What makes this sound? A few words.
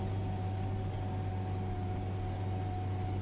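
tractor engine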